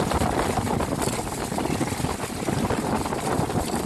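Wind buffeting the microphone in uneven gusts over the sea noise around a small outrigger fishing boat on choppy water.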